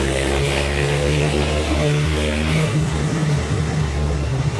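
Two-stroke racing ATV engines, Honda TRX250R quads, running at high revs, their pitch holding fairly steady with small rises and dips.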